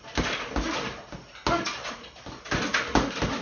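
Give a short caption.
Gloved punches landing on a hanging heavy bag.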